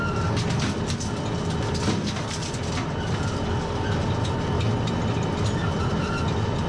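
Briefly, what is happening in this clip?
TYM 574 tractor's diesel engine running at raised RPM with the PTO driving a 6-foot rotary mower, heard from inside the cab, with scattered clicks and knocks.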